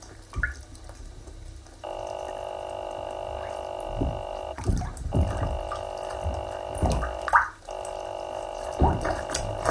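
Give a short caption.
Feet in sneakers stepping and shifting in shallow bathtub water, making irregular sloshing splashes.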